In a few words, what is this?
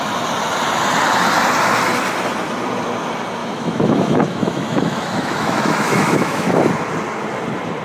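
truck convoy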